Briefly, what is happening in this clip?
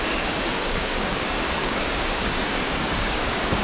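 Steady rush of Jacob Fork creek's water tumbling over rocks, an even hiss with no let-up.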